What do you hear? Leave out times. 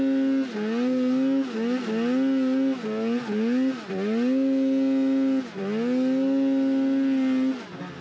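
Snowmobile engine being ridden hard, revving up and down over and over as the throttle is worked, with short steady stretches at high revs.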